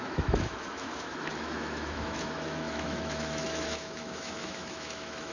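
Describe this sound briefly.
Shark DuoClean upright vacuum running steadily with its brushroll, sucking confetti and glitter off a rug: a constant motor hum with a steady tone, with bursts of crackling and rattling as debris goes up the nozzle, and a few sharp thumps.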